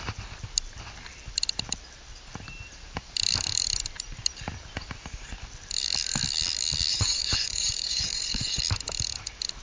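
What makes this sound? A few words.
fishing reel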